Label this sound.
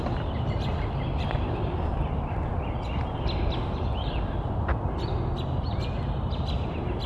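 footsteps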